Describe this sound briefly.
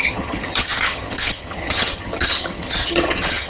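Pepper mill grinding black pepper.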